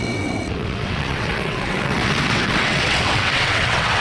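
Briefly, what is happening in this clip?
F-16 fighter jet's engine: first a steady high whine with several tones.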